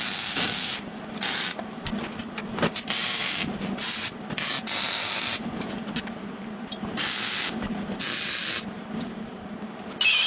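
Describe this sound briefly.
Metal-shop power tools working steel plate.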